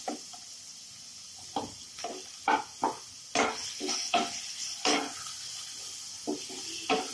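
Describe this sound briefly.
Wooden spatula scraping and knocking irregularly against a nonstick kadai as sliced onions and capsicum are stirred, over a faint steady sizzle of the vegetables frying in a little oil.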